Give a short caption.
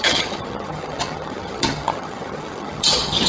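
Sheet-metal wall mounting plate of an over-the-range microwave clinking and scraping against the wall as it is held up and shifted into place.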